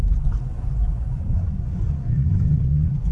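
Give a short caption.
Dodge Ram pickup's engine heard from inside the cab.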